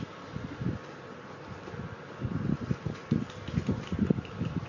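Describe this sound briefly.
Steady electric fan hum.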